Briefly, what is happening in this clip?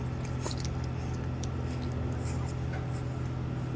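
Steady low hum of a small electric fan running, with scattered light clicks and scratches from a swimmer puppy's claws on the crate's wire floor.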